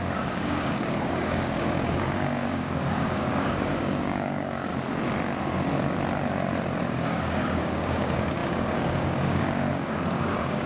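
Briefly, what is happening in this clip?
Several quarter midget race cars with Briggs & Stratton Animal single-cylinder four-stroke engines running at racing speed around a small oval, their engine notes overlapping in a steady buzz.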